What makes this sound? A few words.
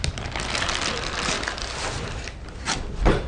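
plastic bag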